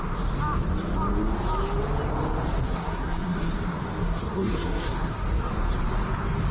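Outdoor ambience: an insect trilling in short, high, evenly spaced pulses about once a second, and a bird calling a quick series of short notes that stops about a second in.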